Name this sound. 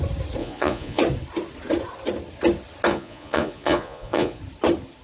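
spatula on wok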